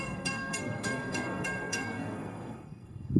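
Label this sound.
train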